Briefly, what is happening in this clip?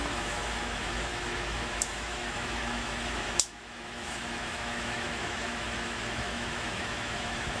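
A steady machine hum with a faint low tone underneath, like a fan running.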